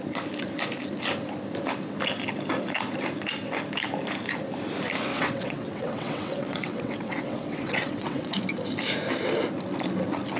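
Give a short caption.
Close-up chewing and biting of two people eating paratha and chicken curry by hand, with many small clicks, taps and tearing sounds scattered throughout over a steady low hum.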